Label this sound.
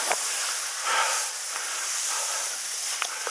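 skis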